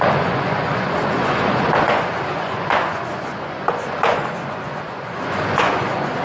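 Chalk writing on a blackboard: sharp chalk taps and scratches at irregular moments, roughly every second, over a steady background hiss.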